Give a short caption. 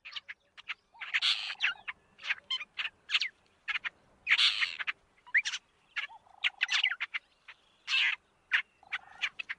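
Magpie starling (Speculipastor bicolor) calling: a fast, varied string of short chattering notes and squeaks with occasional slurred whistles, broken by brief pauses.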